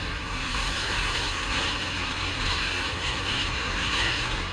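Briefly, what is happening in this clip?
ATV engine running steadily at cruising speed, heard from a camera mounted on the quad, with wind rushing over the microphone.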